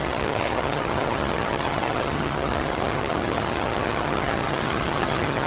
鐵堡, Nangan Township - On the rocky coast
Sound wave, On the rocky coast
Zoom H6 +Rode NT4
連江縣, 福建省, Mainland - Taiwan Border, October 2014